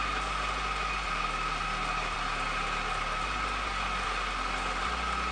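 Macap M42D espresso grinder switching on and running steadily, grinding coffee beans for a timed espresso dose, with a steady high whine over the grinding hiss.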